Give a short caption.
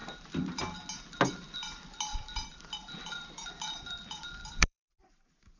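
Bells worn by a herd of goats clinking irregularly, several small bells at a few pitches ringing over one another.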